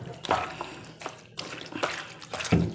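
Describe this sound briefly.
Wet squelching and squishing of sliced pork being kneaded by hand in a soy sauce, garlic, sugar and pepper marinade, a quick irregular run of squishes with two fuller, deeper squelches.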